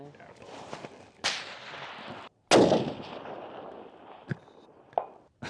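A single 6.5 PRC rifle shot about three seconds in: a sharp, very loud crack followed by a long fading echo. A quieter sharp report comes about a second and a half earlier.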